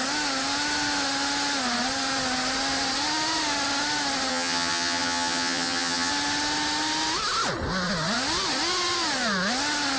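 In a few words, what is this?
quadcopter drone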